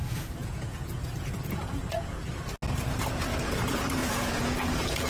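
A few sharp clicks of a wooden pestle and spoon knocking against a clay mortar, the loudest near the end. Under them runs a steady low rumble of an idling engine.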